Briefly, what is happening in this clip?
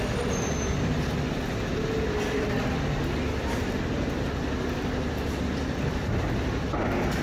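Town street ambience.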